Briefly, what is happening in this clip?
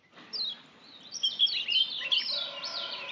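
Kecial kuning (Lombok yellow white-eye, a Zosterops) giving rapid, high 'ciak' chirps and chatter in dense bouts.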